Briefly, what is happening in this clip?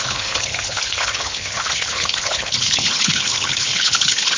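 Water trickling and pouring steadily, with a few light knocks.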